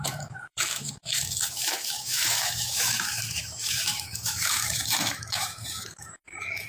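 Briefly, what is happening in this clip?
Kitchen knife chopping into fresh bamboo shoots and stripping their husk sheaths: irregular sharp cracks and snaps with crunching and rustling in between.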